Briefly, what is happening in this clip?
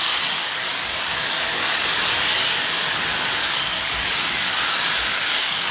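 LMS Stanier Black Five 4-6-0 No. 5025 letting off a loud, steady hiss of escaping steam, with no exhaust beats.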